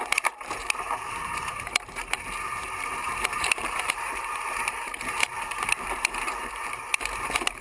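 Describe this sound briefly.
Mountain bike rattling and clattering down a rocky trail: tyres crunching over loose stones, with many sharp knocks from the bike jolting over rocks.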